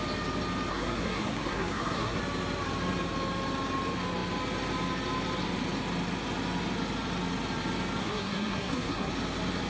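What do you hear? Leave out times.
Riding lawn mower engine running steadily under mowing load.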